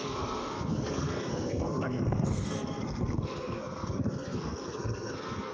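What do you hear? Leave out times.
Wind rushing over the microphone of a phone riding on a moving bicycle, mixed with the noise of highway traffic, including trucks.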